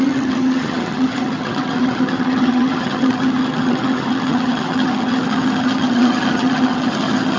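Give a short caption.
Heavy diesel farm machinery running during maize harvesting: a low, steady engine drone.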